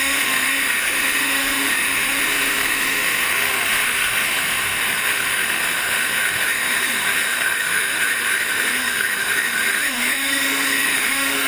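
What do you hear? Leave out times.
Ski-Doo Rev 800 snowmobile's two-stroke twin engine running hard as the sled skims across water.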